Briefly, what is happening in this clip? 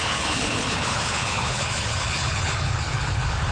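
Airbus A320-200 jet airliner at takeoff power, rolling past and climbing away.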